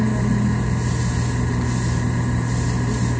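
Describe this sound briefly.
Sandpaper being rubbed by hand over the putty-filled hair part of a small Nendoroid figure head. The sanding is faint under a steady low hum.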